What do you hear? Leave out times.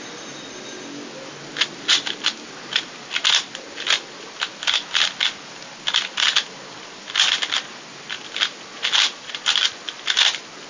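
A QiYi Valk 3 3x3 speedcube being turned fast during a timed solve: a rapid, irregular run of sharp plastic clicks and clacks as the layers snap round.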